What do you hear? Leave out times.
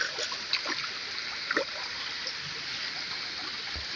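Shallow river water running steadily over a stony bed, with occasional splashes in the shallows.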